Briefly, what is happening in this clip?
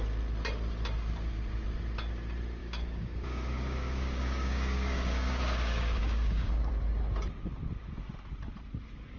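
Homemade 4x4 UTV's engine running steadily.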